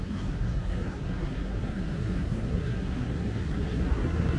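Busy city street traffic: vehicle engines running with a steady low rumble.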